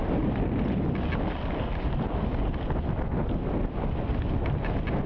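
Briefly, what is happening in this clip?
Wind buffeting the microphone of a camera riding on a mountain bike at speed, over a steady rumble and frequent short knocks and rattles from the bike on rough dirt trail.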